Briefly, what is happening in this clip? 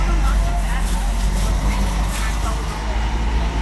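Low steady rumble of road traffic with faint background chatter from people nearby.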